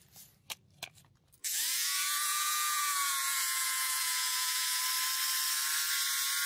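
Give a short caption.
A few scattered scrapes and clicks.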